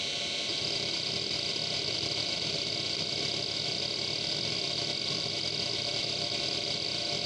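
Seagate ST9145AG 2.5-inch IDE hard drive running and seeking rapidly during a random-access benchmark: a dense, continuous chatter of head seeks with a high whine. It starts with a small click about a second in and continues until the very end.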